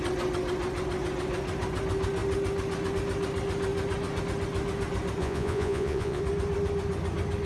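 Small boat's engine running steadily at a constant speed, driving the wooden boat across the lake, heard from on board.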